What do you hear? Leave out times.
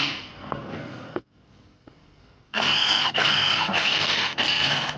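Cordless impact driver backing out motorcycle engine crankcase bolts in about six short bursts, its motor pitch rising and falling within each burst.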